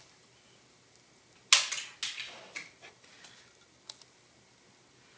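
A few sharp knocks and clicks on a mixing bowl while batter is being made. The loudest knock comes about one and a half seconds in, and smaller taps follow over the next couple of seconds.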